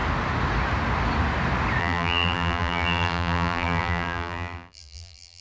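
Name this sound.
insects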